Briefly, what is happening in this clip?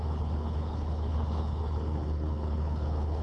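Cessna 172N's four-cylinder Lycoming engine and propeller droning steadily in flight, heard from inside the cabin.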